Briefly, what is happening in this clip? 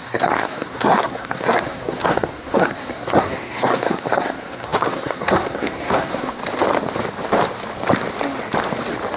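Footsteps of a person walking at a steady pace on dry ground and grass, evenly spaced crunching steps.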